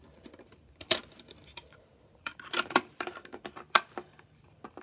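Plastic clicks and taps from a CD being handled and a NETmate portable CD player's lid being shut: a scattering of short, sharp clicks, the loudest about a second in and just past two and a half seconds in.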